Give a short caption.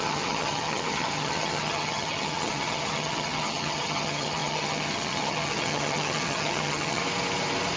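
Sawmill band saw running and cutting lengthwise through a large teak beam: a steady mechanical whirr of blade and machinery.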